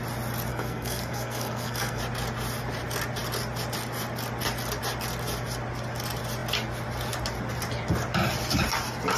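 Scissors cutting a curve through construction paper, faint against a steady low hum. Near the end come a few sharp taps and paper rustles as the cut piece is handled.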